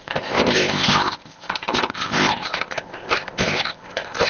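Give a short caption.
Hands rummaging in a wooden cabinet drawer of crumpled old paper: paper rustling and crinkling, broken by irregular knocks and clicks of wood.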